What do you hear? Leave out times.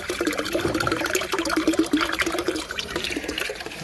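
A stream of water pouring into a metal basin that is already full of water, splashing and bubbling.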